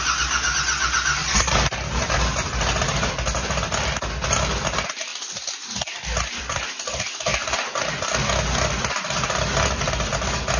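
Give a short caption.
Nitrous drag car's 582 cubic-inch TRE big-block V8 on a cold start.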